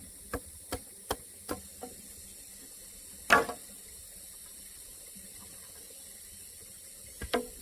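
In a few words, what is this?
knocking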